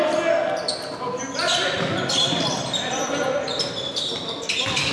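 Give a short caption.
A basketball bouncing on a hardwood gym floor during live play, with voices calling out across the court throughout.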